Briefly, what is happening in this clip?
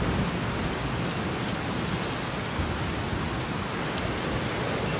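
Heavy rain pouring in a severe thunderstorm, with strong wind gusting in low rumbles.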